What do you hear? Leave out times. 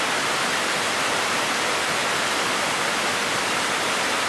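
Waterfall with a heavy flow pouring over a rock ledge and cascading down into a pool.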